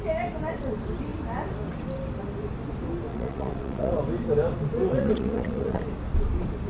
Meljska cesta, Maribor, Slovenia - corners for one minute
one minute for this corner: Meljska cesta 72